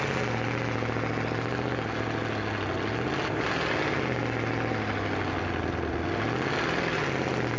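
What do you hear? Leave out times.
Off-road trial truck's engine running hard under load.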